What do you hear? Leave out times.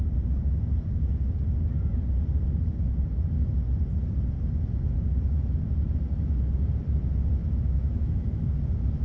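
Steady low rumble of an Airbus A350's jet engines and airflow heard from inside the cabin during the climb after takeoff.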